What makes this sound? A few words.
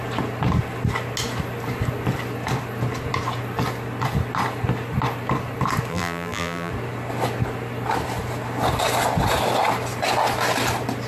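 spoon stirring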